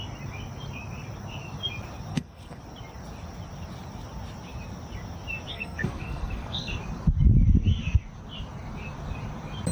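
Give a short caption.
Outdoor daytime ambience: a steady high insect buzz under a hiss of background noise, with many short bird chirps scattered throughout.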